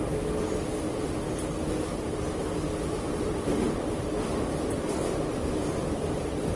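Saint Petersburg metro train running, heard from inside the carriage: a steady, loud rumble of wheels and running gear with a faint steady hum.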